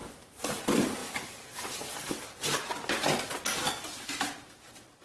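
Rummaging in a large cardboard box: irregular knocks and rustles of packaged items being moved around, the sharpest knock about a second in, and a small white cardboard box being lifted out and handled.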